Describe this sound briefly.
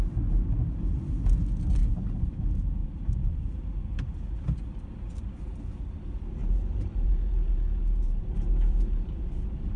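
Steady low rumble of road and engine noise inside a moving car's cabin.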